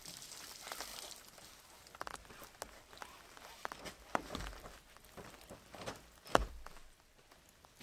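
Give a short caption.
Gear being handled at the back of a car in light rain.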